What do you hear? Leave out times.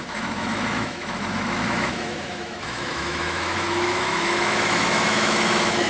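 Praga V3S truck's air-cooled diesel engine working hard as the truck is stuck in deep mud, its wheels churning mud and water.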